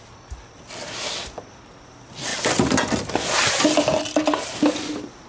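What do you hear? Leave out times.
Flexible urethane concrete-stamp mats being handled on a board.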